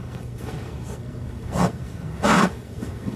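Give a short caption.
A mini pig snuffling with her snout against a carpeted stair.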